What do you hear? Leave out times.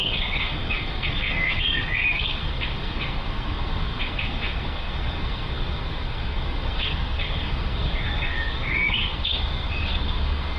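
Small songbirds singing in bursts of chirps, warbled phrases and rapid trills.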